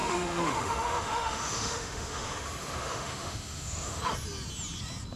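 Electric motor and geared drivetrain of a 1/10 scale MST CFX RC crawler whining as it climbs over a rock, the pitch bending up and down, with a light knock a little past the middle.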